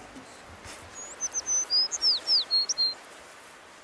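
A small songbird singing one quick phrase of high, short notes, several of them falling slurs, starting about a second in and lasting about two seconds.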